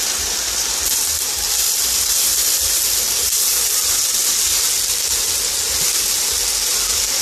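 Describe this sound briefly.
Diced onion and grated carrot frying in oil in a skillet: a steady sizzle, with a few light clicks as a spatula stirs them.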